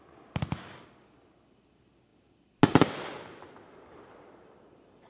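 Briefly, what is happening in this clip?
Aerial shells from a 9-shot consumer fireworks cake ('Lucky One') bursting.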